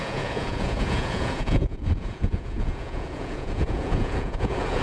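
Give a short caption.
Long CSX coal train of hopper cars rolling past on curved track, steady rumble and clatter of the wheels.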